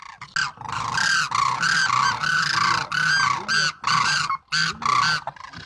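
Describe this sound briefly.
Cranes calling.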